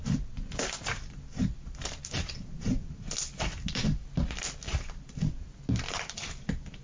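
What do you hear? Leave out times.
Thick, glossy slime being kneaded and squeezed by hand: sticky crackling and a run of sharp clicking pops.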